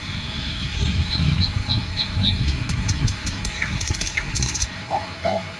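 Several wild birds singing and calling over a low background rumble: a run of short high chirps, two quick falling whistles and a burst of rapid ticking. About five seconds in, the rumble drops away and a lower two-note call begins.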